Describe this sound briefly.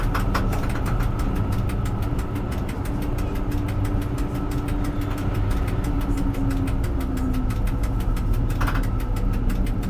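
Bus cab interior while driving: the engine runs with a steady low drone and road rumble, and a thin steady whine sounds throughout.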